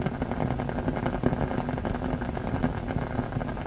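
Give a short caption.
Steady rain ambience: an even hiss of rain with frequent small crackles and a faint steady hum underneath.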